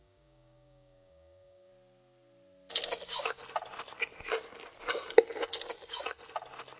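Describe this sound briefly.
Close-up chewing of French fries, moist and crunchy, in three stretches broken by short silent pauses.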